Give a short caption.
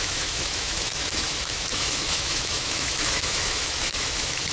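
Steady rain falling on the forest canopy and leaf litter, with many individual drops ticking.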